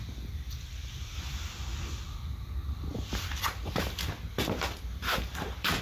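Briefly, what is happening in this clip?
Footsteps scuffing on a concrete floor.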